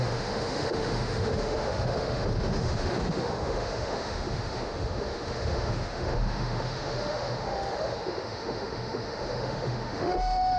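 Breaking whitewater rushing and hissing around a surfboard riding a wave, close to the board-mounted microphone, with wind buffeting the microphone. Near the end a brief steady high tone, about a second long, cuts in over the surf.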